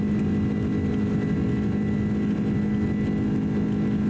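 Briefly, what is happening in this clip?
Boeing 767-300's twin General Electric CF6 turbofans heard from inside the cabin as they spool up to takeoff thrust.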